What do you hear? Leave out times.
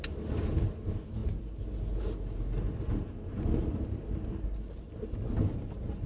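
VW Tiguan's engine running under load inside the cabin while the car ploughs through deep snow, with snow crunching and scraping against the front and underside.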